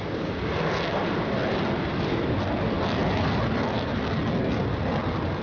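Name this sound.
jet engine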